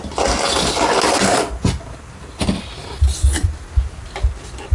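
Cardboard boxes rustling and scraping as they are pushed aside and a wooden box is slid and lifted out of them, with small knocks. The rustling is loudest a second or two in, and a few low thumps follow near the end.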